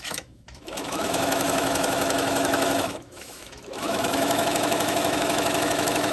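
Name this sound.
sewing machine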